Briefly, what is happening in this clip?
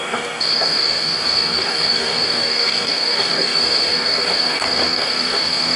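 Homemade reed switch motor running, its disc spinning on a bearing with a steady hum and a high steady whine.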